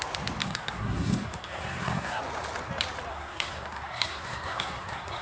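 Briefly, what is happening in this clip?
Voices calling out at a distance, with rustling and small clicks from someone moving through dry brush.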